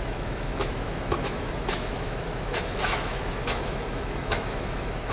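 Steady engine hum of a running truck-mounted boom lift, broken by about eight sharp, irregularly spaced clicks and ticks.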